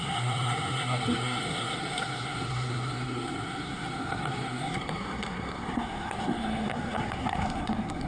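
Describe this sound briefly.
Muffled water noise picked up by a camera held under water during a freedive.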